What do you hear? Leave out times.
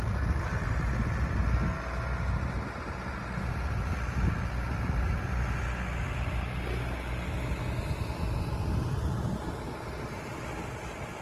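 Several old diesel tractor engines running as the tractors drive around in a field, the sound swelling and easing as they pass near and move away.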